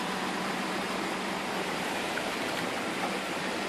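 Muddy floodwater rushing over a rocky road, a steady loud wash, with a vehicle engine running steadily underneath as a minivan is pulled through the flow on a tow chain.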